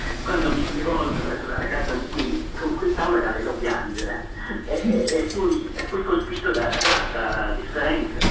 Ascolto il tuo cuore, città. I listen to your heart, city. Several chapters **SCROLL DOWN FOR ALL RECORDINGS** - “Outdoor market in the square at the time of covid19” Soundwalk
“Outdoor market in the square at the time of covid19” Soundwalk
Chapter LIV of Ascolto il tuo cuore, città. I listen to your heart, city.
Thursday April 23rd 2020. Shopping in the open air square market at Piazza Madama Cristina, district of San Salvario, Turin, fifty four days after emergency disposition due to the epidemic of COVID19.
Start at 11:27 a.m., end at h. 11:59 a.m. duration of recording 22’10”
The entire path is associated with a synchronized GPS track recorded in the (kml, gpx, kmz) files downloadable here:
Piemonte, Italia, 23 April